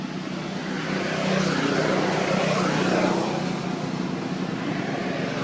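Engine of a passing motor vehicle: a steady engine drone that swells to its loudest about one and a half to two and a half seconds in and then fades back down.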